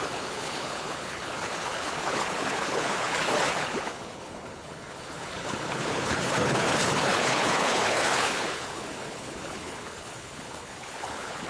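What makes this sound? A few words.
waves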